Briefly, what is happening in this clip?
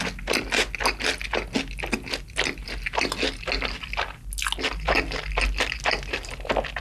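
Close-miked chewing of sweet-and-spicy sauced Korean fried chicken (yangnyeom chicken), with crunching of the fried coating and wet mouth sounds as many quick small clicks.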